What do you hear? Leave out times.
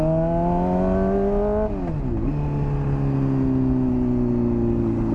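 Honda CBR600RR inline-four engine through a Hotbodies Stinger slip-on exhaust, on the move.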